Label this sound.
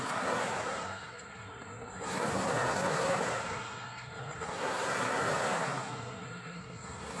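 ocean waves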